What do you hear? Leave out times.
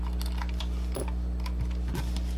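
A steady low electrical hum, with a few sharp clicks from the reassembled computer mouse being handled.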